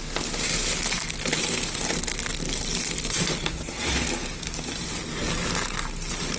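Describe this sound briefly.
Dry soap shavings crunching and crinkling as hands squeeze, scoop and rub through a heap of them.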